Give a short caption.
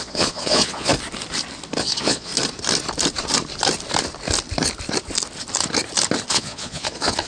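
A small kitchen knife scraping and cutting along a whole scaly fish on a wooden chopping board: a quick, irregular run of crisp scratches and clicks as the blade catches on the scales.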